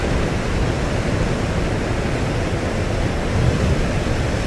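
Steady rushing of sea surf against a rocky lava shore, with wind rumbling on the microphone.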